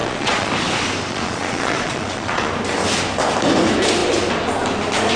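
Several people moving about on a wooden floor: irregular footsteps, shuffles and thuds, with a sharper thud about three and a half seconds in and some indistinct voices.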